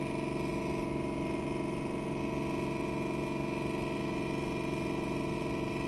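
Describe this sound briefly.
A river boat's engine running steadily, a constant hum on several fixed pitches that does not change in speed.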